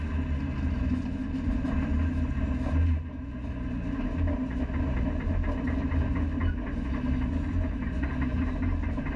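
Honda Civic FD2 race car's four-cylinder engine at low revs, heard from inside the stripped cabin. Its pitch rises and falls gently as the car creeps along at low speed.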